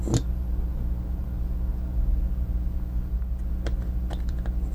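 Small plastic toy gearbox parts being handled, giving a few light clicks and taps: one sharper click about a third of a second in and a scatter of fainter ones near the end, over a steady low hum.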